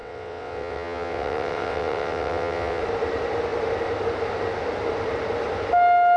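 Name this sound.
train horn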